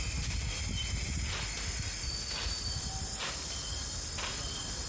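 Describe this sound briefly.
Insect chirping.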